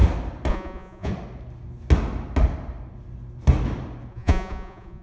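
Medicine balls slammed down onto rubber gym flooring: a string of about eight heavy thuds at uneven intervals, from several people slamming at their own pace.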